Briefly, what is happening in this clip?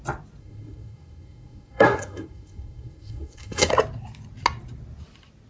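DR MILLS DM-7452 electric blade coffee grinder running with a steady whine as it grinds coffee beans, held on by pressing down on its lid.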